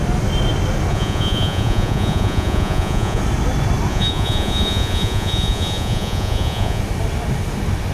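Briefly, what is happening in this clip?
High-pressure washer running, its jet spraying water onto a scooter.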